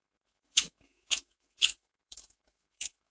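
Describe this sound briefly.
Close-up crunching as a person chews crisp fried onion pakora.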